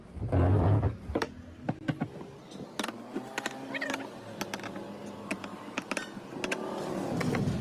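Hand tools knocking and clicking against metal washing machine gearbox parts while a freshly fitted part is adjusted into place: a heavier scraping thud about half a second in, then a run of sharp separate clicks and knocks.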